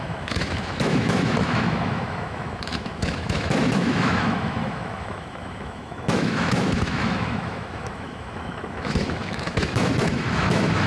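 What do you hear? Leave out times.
Aerial firework shells bursting in quick succession: many sharp bangs one after another, with a rolling rumble of echo between them.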